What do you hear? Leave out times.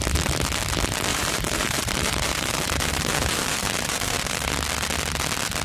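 Funke Teufels Fontäne crackling firework fountain burning: a dense hiss of fast crackles.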